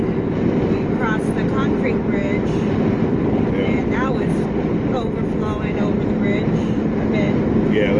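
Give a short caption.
Steady road and engine drone inside a moving Jeep's cabin, with a constant low hum, while people talk over it.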